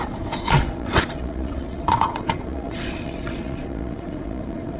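Plastic Westcott paper trimmer being put down and handled on a table: a sharp knock about a second in, a softer one just after, then a few light clicks.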